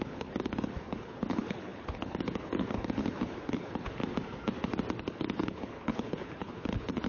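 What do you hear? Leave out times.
Aerial fireworks fired as a starmine, a rapid-fire barrage.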